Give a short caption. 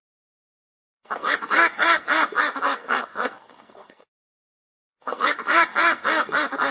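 A duck quacking in three rapid runs of repeated quacks, each run starting loud and fading off, with dead silence between the runs.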